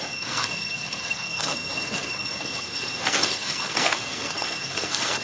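Steady high-pitched drone of insects, with several short rustling noises.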